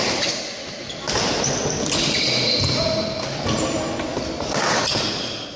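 Badminton rally on a wooden sports-hall floor: sharp racket strikes on the shuttlecock, at the start, about a second in and twice near five seconds, with short high squeaks of court shoes between them, echoing in the hall.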